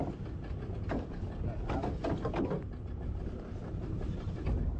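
Steady low rumble of a small fishing boat's motor running, with a sharp click about a second in.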